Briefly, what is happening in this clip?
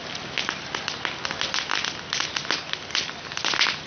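Chickens and young guineafowl pecking grain off hard, bare dirt.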